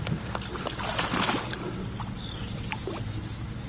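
Water splashing as a hooked smallmouth bass swirls at the surface beside a kayak, with a few small clicks scattered through and a louder splash about a second in.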